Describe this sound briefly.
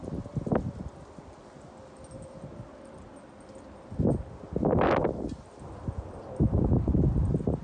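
44-inch Hunter Stratford II ceiling fan running steadily, overlaid by several irregular low thumps and rumbles.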